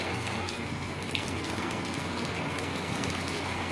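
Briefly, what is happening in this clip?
Fairly heavy rain falling on a tiled courtyard.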